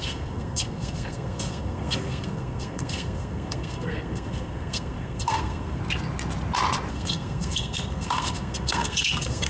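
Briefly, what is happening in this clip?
Pickleball paddles hitting a plastic pickleball in two rallies of sharp short pops.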